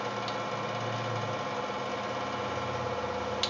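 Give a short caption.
Steady hum of a running shop heater, with a few light metallic clicks as main bearing cap bolts are turned out by hand.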